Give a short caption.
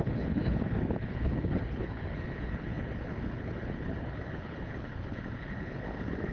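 A motorcycle running steadily along a paved road.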